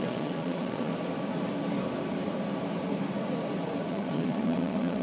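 Steady cabin noise inside a 185 series electric train carriage, with a low hum that sets in about four seconds in.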